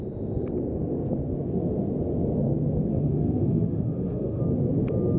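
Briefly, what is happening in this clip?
A steady low rumble.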